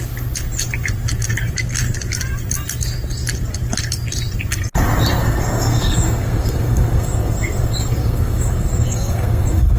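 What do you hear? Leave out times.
A cat crunching dry kibble from a ceramic bowl, a run of quick crisp clicks, with birds chirping in short high notes now and then over a steady low rumble.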